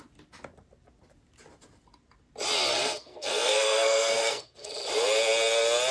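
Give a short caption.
Small electric motor and gearing of an HO scale model steam locomotive whining as it runs on a test loop at half power, its rods and axles freshly oiled after it struggled to move.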